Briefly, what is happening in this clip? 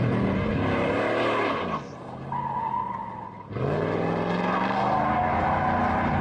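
Old pickup truck being drifted: its engine revs hard, rising and falling, with long stretches of tyre squeal.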